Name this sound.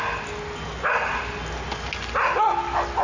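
dog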